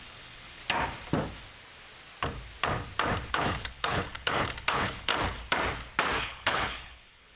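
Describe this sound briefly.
Repeated blows of a hand tool on wood: a few scattered strikes.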